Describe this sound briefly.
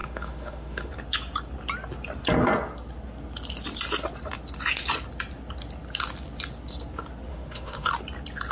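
A person chewing and biting crispy fried pig feet close to the microphone, making scattered wet mouth clicks and crunches.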